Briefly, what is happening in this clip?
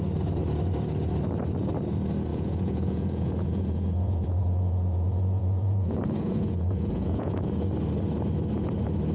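Benelli TRK 502 X motorcycle's parallel-twin engine running steadily while riding.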